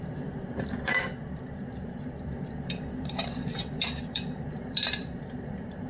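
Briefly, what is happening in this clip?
A cat eating fried chicken from a hand-held dish, with scattered sharp clicks and clinks as a metal knife works the meat in the dish, over a steady low hum.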